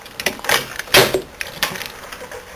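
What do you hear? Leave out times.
Hexagonal turret head of a capstan lathe being worked through its mechanism by hand.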